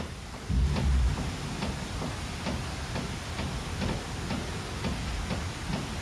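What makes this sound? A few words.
ticking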